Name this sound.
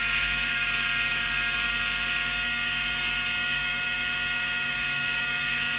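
commutator lathe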